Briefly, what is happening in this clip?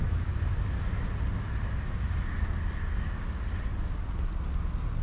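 Steady low rumble of street traffic and wind on the microphone.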